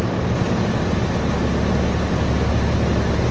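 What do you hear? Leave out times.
Passenger river boat's engine running with a steady low hum, over a continuous rush of water and air as the boat cruises along.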